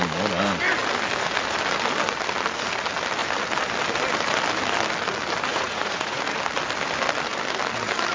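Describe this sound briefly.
Steady hiss of background noise on the open pitch.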